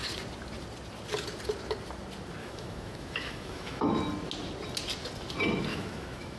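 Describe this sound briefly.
Metal clinks and knocks as a 2001 VW Jetta's front brake caliper is worked off the disc rotor and pads. A few faint clicks come first.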